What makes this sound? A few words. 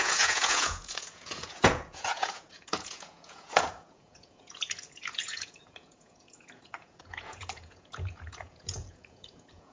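vegetable peeler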